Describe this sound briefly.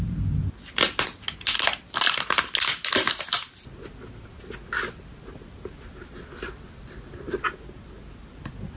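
Plastic containers and lids handled with scattered clicks and crinkles.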